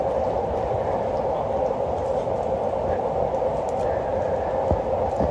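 A steady low background hum, with faint small clicks of metal jewelry being handled; one click, about five seconds in, is a little clearer.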